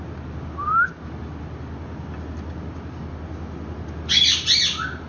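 Indian ringneck parakeet giving a short rising whistle about half a second in, then a loud harsh call near the end that closes on a brief rising note.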